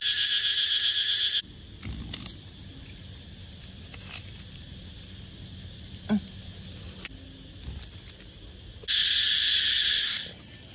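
Cicada buzzing in two loud bursts, each lasting a second or so, one about half a second in and one near the end, with a faint steady high drone in between.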